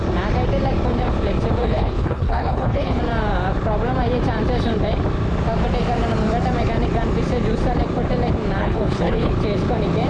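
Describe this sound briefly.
A voice, wavering in pitch like singing, runs throughout over a steady rush of wind and motorcycle riding noise.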